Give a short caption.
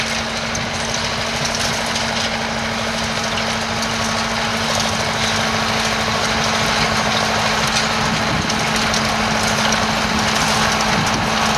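Diesel farm machinery at work: a John Deere 8800 self-propelled forage harvester and tractors running steadily under load.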